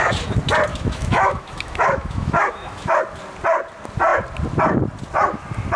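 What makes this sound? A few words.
dog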